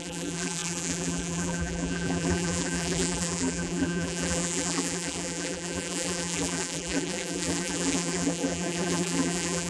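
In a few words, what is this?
freight train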